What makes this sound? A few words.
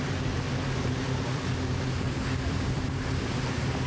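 ferry engine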